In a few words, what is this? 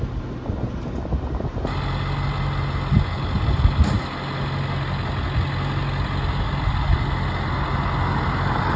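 truck engine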